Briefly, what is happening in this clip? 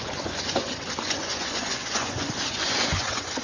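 Mountain bike tyres rolling over dry fallen leaves on a dirt singletrack, with continuous crunching and rustling and occasional low thumps as the bike goes over bumps.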